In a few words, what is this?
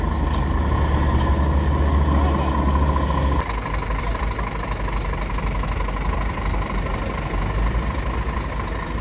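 truck engine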